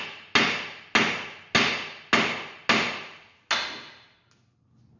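Hammer blows on a steel steering knuckle to knock a tapered tie rod end loose on a Ford Excursion's front axle. There are about seven sharp, ringing strikes at a steady pace of roughly two a second, and they stop about four seconds in.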